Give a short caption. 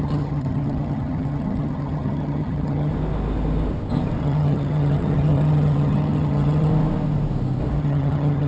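Big-rig truck's diesel engine running under way, heard from inside the cab over steady road noise. The engine note rises and falls as the truck pulls away and changes speed.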